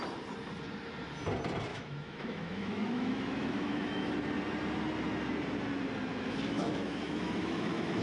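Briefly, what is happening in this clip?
Heil front-loader garbage truck's diesel engine running and working.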